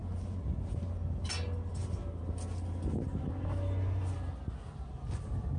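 Low, steady engine rumble of a motor vehicle, fading away about four and a half seconds in, with a sharp click about one and a half seconds in.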